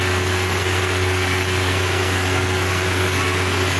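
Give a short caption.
Steady mechanical hum with an even hiss, like a kitchen fan running, while oil heats in the pan.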